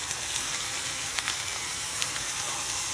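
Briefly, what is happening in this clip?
Pork belly and onions sizzling in a hot stainless steel pot, a steady hiss with scattered small pops, over a low steady hum.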